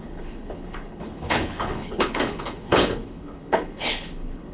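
Kitchen drawer being opened and rummaged through, metal utensils clattering against each other, with one loud sharp clack about three seconds in.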